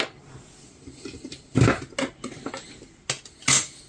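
Hands working an open test-bench PC and its RAM sticks: a handful of sharp clicks and knocks, the loudest about two seconds in and just before the end.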